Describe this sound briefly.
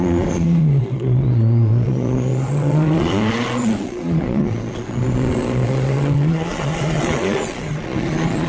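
BMW E30 318is's M42 1.8-litre four-cylinder engine heard from inside the cabin, pulling through the gears.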